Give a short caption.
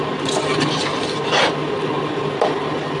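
Metal ladle stirring lentil stew in a pressure cooker pot, scraping against the pot's sides and bottom several times.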